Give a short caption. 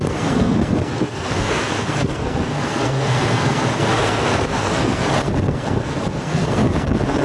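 Hurricane eyewall winds rushing and buffeting the microphone in gusts.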